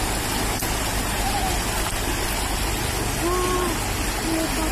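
Shallow river water rushing and splashing over stones, a steady hiss. A few faint short calls are heard in the distance.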